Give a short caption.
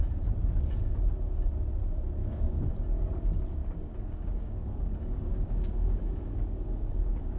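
A car's engine and tyres rumbling as it drives slowly along a dirt track.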